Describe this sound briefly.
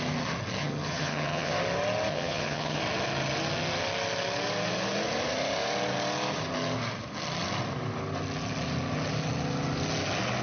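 Several demolition derby stock cars' engines revving hard and overlapping, their pitch sweeping up and down again and again as the cars push and ram each other, over a dense wash of noise.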